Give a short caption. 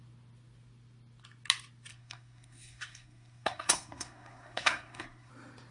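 A USB wall charger and its plastic cable plugs being handled at a wall socket: a few sharp plastic clicks and knocks as the charger goes into the socket and the cable is connected.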